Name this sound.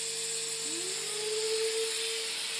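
steam cleaner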